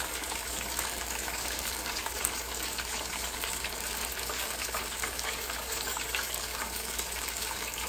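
Breaded fish fillets deep-frying in hot oil in an electric deep fryer's two baskets: a steady sizzle with fine crackling and bubbling.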